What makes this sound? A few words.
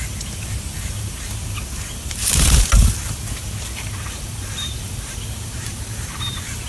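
bird chicks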